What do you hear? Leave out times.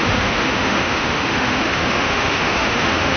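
Heavy rain pouring down steadily, falling on translucent corrugated roof panels.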